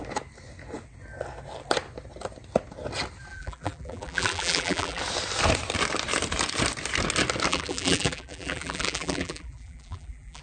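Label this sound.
plastic wrap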